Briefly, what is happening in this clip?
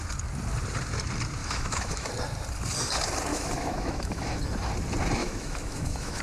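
Mountain bike descending a dirt singletrack: steady wind rush on the microphone and tyre rumble on dirt, with scattered clicks and rattles from the bike over bumps.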